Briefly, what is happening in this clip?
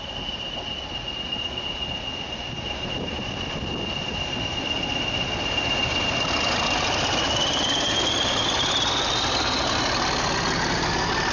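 A Class 20 and Class 37 diesel locomotive pair, both with English Electric engines, passing at speed with a nuclear flask wagon.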